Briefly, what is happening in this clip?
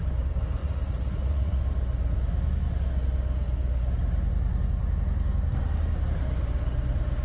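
Car being driven: a steady low rumble of engine and road noise.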